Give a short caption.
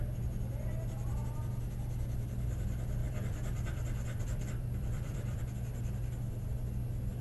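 Graphite pencil scratching and rubbing across paper while shading, over a steady low electrical hum that is the loudest thing throughout.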